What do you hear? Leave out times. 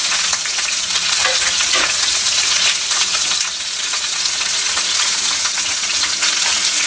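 Pieces of Asian sea bass (barramundi) sizzling in hot oil in a frying pan, a steady hiss with scattered sharp crackles. The fish is being given a quick shallow fry to firm the flesh.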